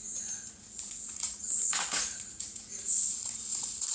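A foil packet of diamond-painting rhinestones crinkling as it is snipped open with scissors and handled, with a few sharp clicks. Near the end, a quick rattle of tiny rhinestones tipped into a ceramic ramekin.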